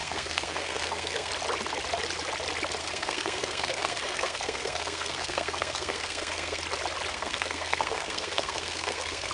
Lithuania, back fountain of Taujenai manor
Vilniaus apskritis, Lietuva, European Union